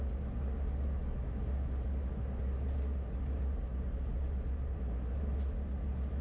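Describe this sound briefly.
Steady low drone inside the cabin of an Airbus A380 on the ground before takeoff, with a few faint clicks.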